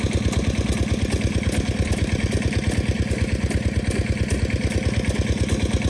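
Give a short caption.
Small engine driving a core drilling rig, running steadily with a fast, even beat throughout.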